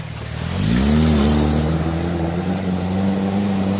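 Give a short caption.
Volkswagen Baja Bug's air-cooled flat-four engine revving hard under load as the car ploughs through a flooded creek.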